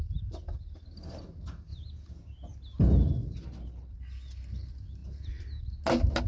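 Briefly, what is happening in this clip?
Sharp thuds.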